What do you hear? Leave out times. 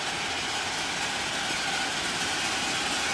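A 12-inch gauge live steam locomotive running toward the listener with a steady rushing sound.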